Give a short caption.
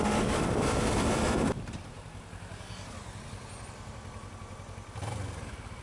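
Kawasaki ER-6f motorcycle's parallel-twin engine pulling away and accelerating, its pitch climbing in long rising sweeps, over steady wind noise.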